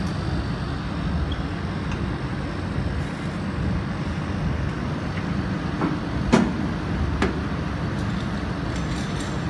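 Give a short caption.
Jewelry laser welding machine firing pulses.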